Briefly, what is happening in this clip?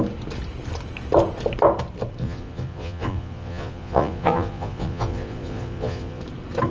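Wooden spoon stirring diced potatoes in a thick roux in a nonstick pot: scattered light knocks and taps against the pot.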